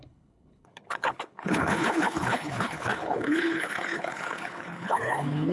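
Polini Thor 130 single-cylinder two-stroke paramotor engine, fitted with a new stator, ignition coil and spark plug. After a few clicks it starts up about one and a half seconds in and runs. Near the end it is revved up, rising in pitch and then holding.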